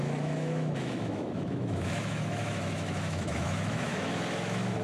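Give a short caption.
Lifted mud truck's engine revving up and down in slow waves as the truck churns through a mud pit.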